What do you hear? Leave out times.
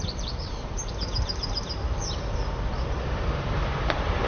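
Small birds chirping and trilling in short repeated phrases over outdoor ambience.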